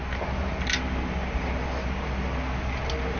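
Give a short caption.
Sharp mechanical clicks from a homemade 12-gauge shotgun being handled.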